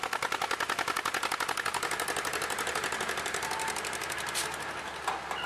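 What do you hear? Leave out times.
Vintage Weserhütte Pionier cable excavator at work: its diesel engine runs steadily.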